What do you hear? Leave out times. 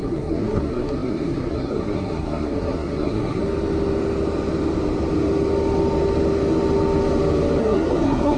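Diesel engine of a backhoe loader coming closer, getting steadily louder as it draws near and passes.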